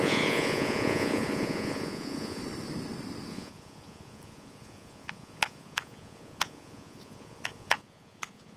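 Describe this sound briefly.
Gas camping stove burner lit and running with a rushing hiss.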